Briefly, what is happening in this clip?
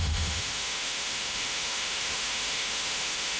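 Sliced silk squash and ground pork sizzling steadily in a stir-fry pan.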